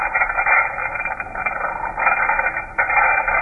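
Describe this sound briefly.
Ball bearing on an Evinrude E-TEC 90 outboard's bare crankshaft spun by hand: a thin rolling whir that rises and falls as it is spun again, with faint ticks, tested to see how freely it turns because a faulty crankshaft bearing is suspected of causing the engine's vibration.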